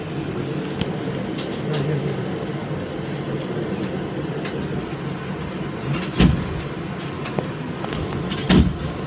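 Inside a tram standing at a stop: the car's steady low hum with scattered small clicks, and two sharp thumps, about six and eight and a half seconds in, the second the loudest.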